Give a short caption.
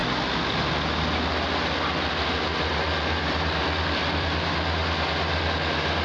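Heavy rain hissing steadily, with the low hum of a diesel railcar's engine as the train moves along the platform.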